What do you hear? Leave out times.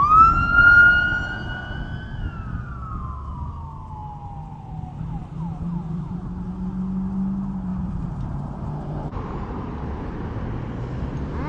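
Emergency vehicle sirens wailing up and down.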